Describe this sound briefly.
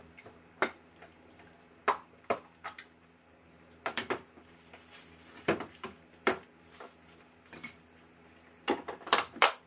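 Kitchen utensils and containers being handled at the table: irregular sharp clicks and knocks, about a dozen.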